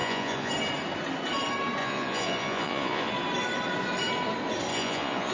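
Continuous loud din in a crowded temple hall: many metal bells ringing in overlapping clear tones at different pitches over the noise of the crowd.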